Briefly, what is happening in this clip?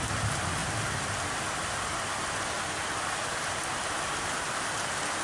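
Heavy rain pouring down steadily on a wet street, a constant hiss.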